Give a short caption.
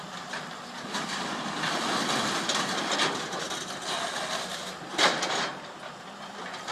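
Hydraulic excavator's engine running steadily as its grapple works a pile of demolition debris.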